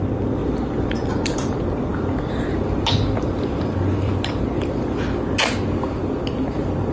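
A 12-month-old baby chewing and mouthing finger food, with quiet mouth sounds and a few sharp smacks or clicks, the loudest about five and a half seconds in, over a steady low room hum.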